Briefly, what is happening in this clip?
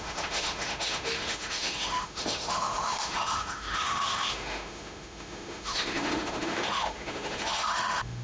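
Manual toothbrush scrubbing teeth in quick back-and-forth strokes.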